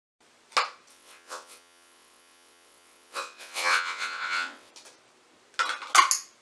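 Hard plastic bowl and its lid knocking and clattering as a dog noses into it for treats: a few sharp knocks, then two longer spells of rattling.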